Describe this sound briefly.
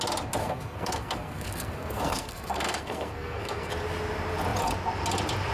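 Metallic clicks and clunks of a Harley-Davidson WLA's controls and kick-starter as the motorcycle is readied and kicked over for starting.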